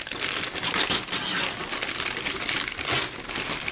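Thin clear plastic parts bag crinkling in irregular crackles as it is handled and worked at with a pocketknife to cut it open, with louder crackles about a second in and again near three seconds.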